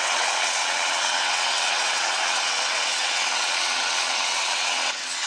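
Turbocharged diesel engine of a John Deere pulling tractor running flat out under full load, loud and steady, while pulling the sled. About four and a half seconds in it throttles back and a high whistle falls in pitch as the engine winds down.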